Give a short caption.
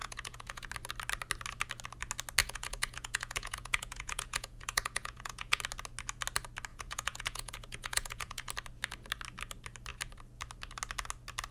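Steady fast typing on the letter keys of an NK87 aluminum-case keyboard with lubed Gateron Ink Black linear switches and GMK keycaps, without the spacebar.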